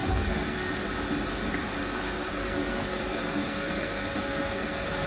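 Steady rush of cooling water jetting from the plate chiller's outlet pipe onto the floor drain, with a pump running under it as the chiller is cooled before the wort goes through. A faint steady hum joins about halfway through.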